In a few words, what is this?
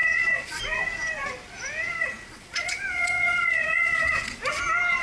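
husky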